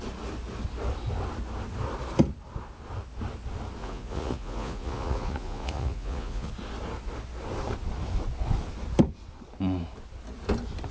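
Towel being rubbed and scrubbed against truck floor carpet: a run of scratchy, rustling strokes, with two sharp knocks, about two and a half seconds in and near the end.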